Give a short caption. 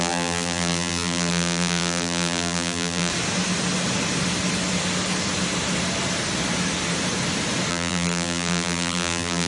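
Running workshop machinery: a steady hiss with a low hum underneath, unchanging throughout.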